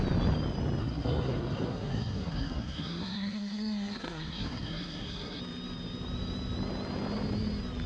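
Onboard recording of an X550 quadcopter's brushless motors and propellers running, a steady multi-pitched whine whose pitch wanders up and down with the throttle, swelling and dipping about halfway through, with wind buffeting the camera's microphone.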